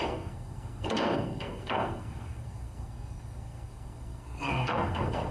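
Small wrench tightening a brass compression nut onto a saddle tapping valve on a copper water pipe: light metal clicks of the wrench on the fitting, two louder sharp knocks about one and one and a half seconds in, then more clicks near the end.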